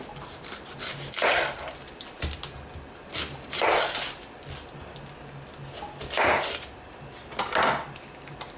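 Chef's knife cutting through an onion and knocking down onto a wooden cutting board: about six separate cuts, irregularly spaced a second or two apart, with lighter taps between them.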